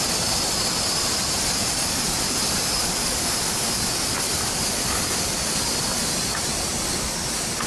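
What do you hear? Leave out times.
Steady high-pitched hiss with no speech.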